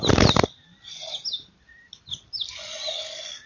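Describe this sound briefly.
Cow being milked by hand.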